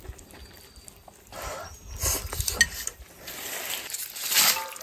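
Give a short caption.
A person eating: chewing, with scattered light clicks of chopsticks against a bowl.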